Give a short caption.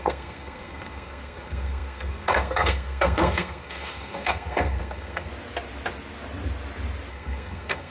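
Clear plastic bag crinkling and rustling.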